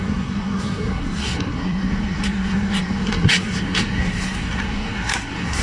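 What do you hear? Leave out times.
Equipment being handled and unloaded from a car's boot.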